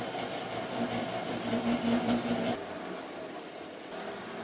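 Metal lathe running with a flour-mill wheel disc and shaft spinning in its chuck: a steady mechanical hum, with a louder whine from about a second in that drops away just before three seconds. Two short high squeaks come near the end.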